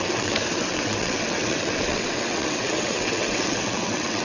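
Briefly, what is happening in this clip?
Steady rush of water spilling from an outlet in a concrete check dam wall and splashing into the shallow pool below.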